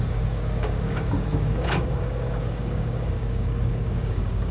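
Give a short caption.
Cat hydraulic excavator's diesel engine running steadily under load as it dumps a bucket of dirt into a dump truck and swings back.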